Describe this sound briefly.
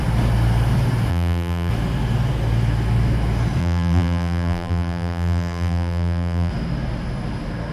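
CrossCountry Voyager diesel multiple unit moving slowly past along the platform, its underfloor diesel engines running with a steady low hum.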